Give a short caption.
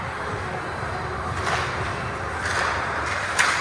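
Ice hockey play in a large indoor rink.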